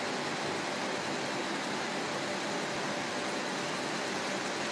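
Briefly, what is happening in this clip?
Macaroni production line machinery running: a steady, dense mechanical noise with a faint high whine from the extruders and conveyor.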